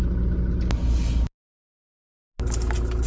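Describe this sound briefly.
Steady low rumble of a running vehicle, as heard from inside, with a few small clicks and scrapes.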